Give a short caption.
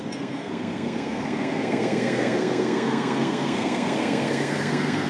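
A motor vehicle driving past.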